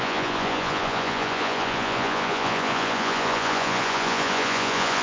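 Steady rushing of a mountain river's flowing water.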